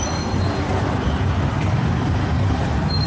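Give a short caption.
Steady low background rumble.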